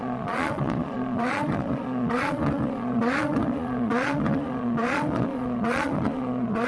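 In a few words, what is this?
car exhaust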